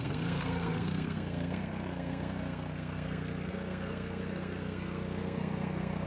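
Honda GCV170 single-cylinder four-stroke engine on a Ryobi gas pressure washer, pull-started with no choke: it catches right away and settles into a steady run within about a second.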